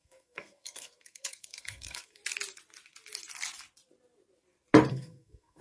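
Cardboard box rustling and scraping as it is handled, then two loud cardboard crunches near the end, a short one and a longer one, as a cat lands on the box's top flaps and pushes in through them.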